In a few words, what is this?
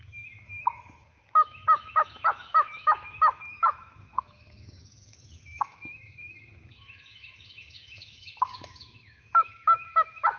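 turkey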